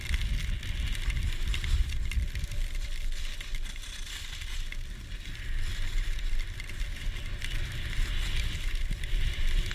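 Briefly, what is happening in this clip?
Wind rumbling on the microphone of a pole-held action camera during a downhill ski run, with the hiss of skis sliding over snow that swells and fades as he turns.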